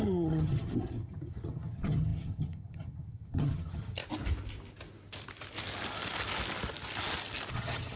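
Packaging being handled while a new air purifier is unboxed: two sharp thumps a couple of seconds apart, then crinkling and tearing of wrapping in the second half. It opens with a brief falling voice sound.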